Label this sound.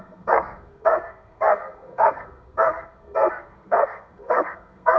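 dog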